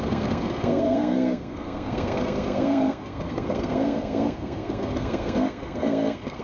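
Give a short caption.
Husqvarna 300 two-stroke dirt bike engine running under load, revving up and down with the throttle and dropping away briefly again and again as the rider rolls off.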